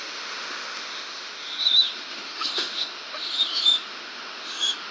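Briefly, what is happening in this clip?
Steady rain hiss on the nest camera's microphone.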